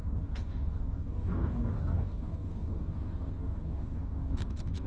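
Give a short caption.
Fishing boat's engine running steadily with a low hum, with small clicks of tackle and bait being handled.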